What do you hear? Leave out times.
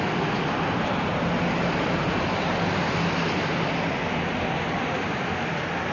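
A motorcade of SUVs passing on a road.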